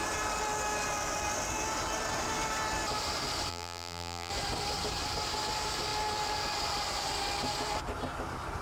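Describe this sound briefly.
Steam traction engine running and driving a belt-driven circular saw bench.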